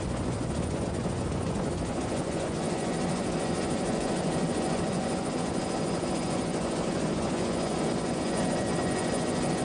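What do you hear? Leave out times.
Bell 206 JetRanger helicopter in flight, heard from the front seat of the open-door cabin: a steady turbine whine with several held tones over loud, even rushing noise.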